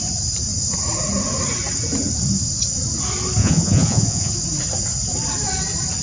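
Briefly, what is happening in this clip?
Insects' steady high-pitched drone.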